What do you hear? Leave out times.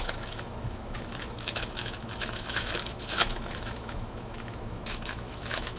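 Panini Mosaic hobby card packs being torn open and handled: plastic wrappers crinkling and tearing in scattered short crackles and rustles, with a couple of brief lulls.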